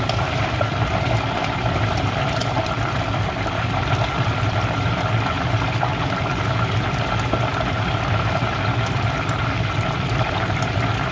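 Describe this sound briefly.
Whole chicken deep-frying in a pan of hot oil: steady sizzling with many small crackles and pops.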